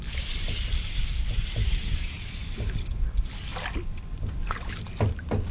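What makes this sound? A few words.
fishing reel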